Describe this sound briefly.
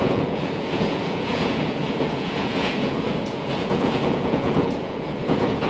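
Belgrade suburban train running, heard from inside the carriage: a steady rumble of wheels on rails with clicking from the wheels passing over the track.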